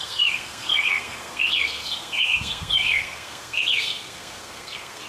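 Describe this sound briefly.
House sparrows chirping.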